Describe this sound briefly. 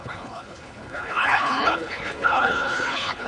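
Voices shouting and calling out across a football pitch during play.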